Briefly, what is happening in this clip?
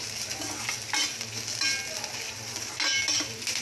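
A spoon stirring chopped onions, garlic, dried chillies and curry leaves as they fry in oil in a stainless steel pan: a soft steady sizzle with irregular scrapes and clinks of the spoon against the pan, some leaving a brief metallic ring.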